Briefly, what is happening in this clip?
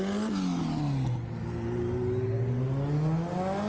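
Toyota Supra accelerating hard away, its engine climbing in pitch through the gears.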